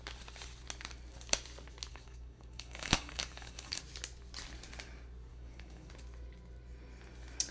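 Crinkling and rustling of tea-bag packets being handled, with two sharp clicks about one and two and a half seconds in; the handling thins out in the second half.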